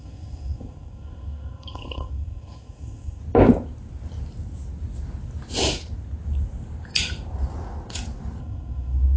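Hands handling a tobacco pipe and a lighter. There is a single thump about three and a half seconds in, then a brief rasp, then a sharp click followed by a fainter click from the lighter.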